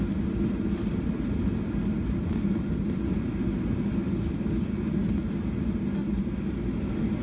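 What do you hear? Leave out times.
Cabin noise of a Boeing 737-800 landing: a steady low rumble of engines and airflow with a faint hum.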